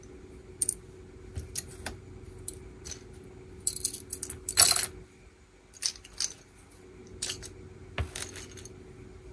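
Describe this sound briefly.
Small plastic Lego pieces clicking and rattling as they are handled, with irregular light clicks throughout.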